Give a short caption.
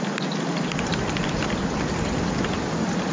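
Steady rain falling, with scattered sharp drip ticks.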